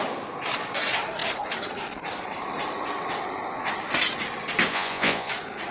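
Sharp metallic clanks, about five, over steady machine noise in a sheet-metal workshop. The clanks come from a steel plate shear and steel sheet being handled, and the loudest fall near the start and about two-thirds of the way through.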